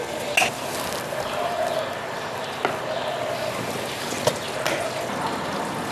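About five sharp, irregular knocks and clicks of kitchen utensils being handled, the loudest about half a second in.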